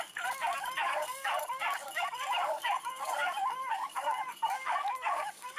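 A pack of beagles baying on a rabbit's track, several hounds giving voice at once in short, quick barks that overlap with hardly a pause.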